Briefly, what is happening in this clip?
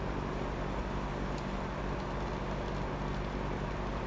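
Small jeweler's torch flame running with a steady hiss while heating a silver-solder joint on an orthodontic appliance wire, over a low steady hum.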